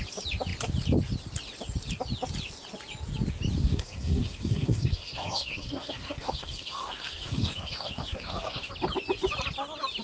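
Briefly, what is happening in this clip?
Chickens clucking and birds chirping, a near-constant run of quick, high, falling chirps, with a few low thumps now and then.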